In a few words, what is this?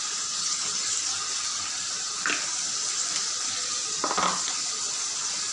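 frying food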